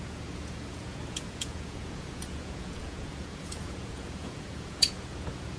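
A few faint, sharp clicks of small jewelry pliers and metal findings being handled, with one louder click about five seconds in, over a steady low hum.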